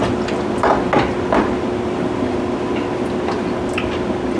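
Three light clicks about a second in from a spoon and bowl being handled at the counter, then only a faint steady hum.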